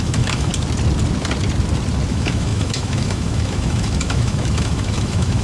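Wood fire in a fireplace crackling, with sharp irregular pops, several a second, over a low steady rumble.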